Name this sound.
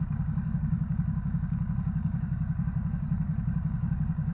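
motorcycle engine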